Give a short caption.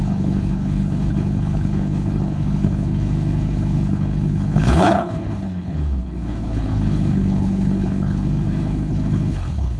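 Toyota MR2's 1ZZ-FE four-cylinder engine running through only a header and downpipe, with no muffler fitted: the starter cranks briefly.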